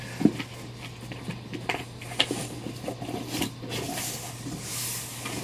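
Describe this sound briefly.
Comic books being handled.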